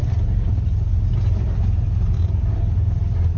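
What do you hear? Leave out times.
Side-by-side UTV engine running steadily while driving, a loud, even low drone.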